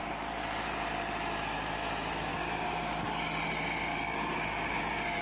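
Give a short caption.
Massey Ferguson 385 tractor's four-cylinder diesel engine running steadily under load as it pulls a rotavator through the soil.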